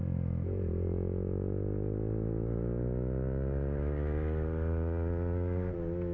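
Yamaha R15M's 155 cc single-cylinder engine running through a loud aftermarket exhaust while riding: the pitch drops about half a second in, as at an upshift, then rises steadily as the bike pulls, with another small drop near the end.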